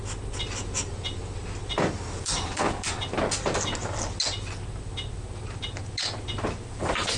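Timneh African grey parrot on its perch making a handful of short, sharp clicks at irregular intervals, with a quick run of them near the end.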